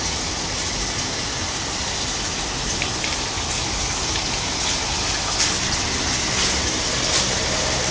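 Steady hiss of water with a few faint taps.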